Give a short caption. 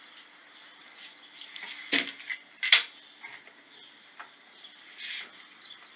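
Metal jigsaw blades rattling and clinking in their plastic case as it is opened and handled.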